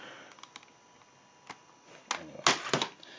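Handling noise: a few scattered sharp clicks, then a cluster of louder clicks and knocks a little past halfway, as hard plastic objects are moved about.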